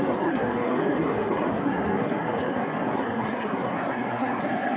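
Steady low rumble of a train in a station, with a few faint clicks.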